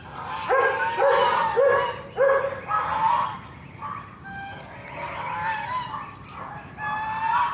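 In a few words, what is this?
rooster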